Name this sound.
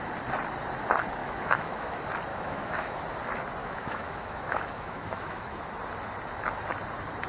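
footsteps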